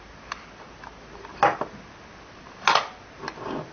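A small candy box with a metal wire handle being picked up and handled: two sharp clicks or knocks about a second and a half and three seconds in, then lighter clicks and a brief rustle near the end.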